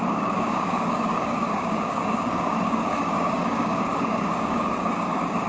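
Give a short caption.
Steady mechanical hum with a hiss, unchanging throughout, like a running fan or air-conditioning unit in the room.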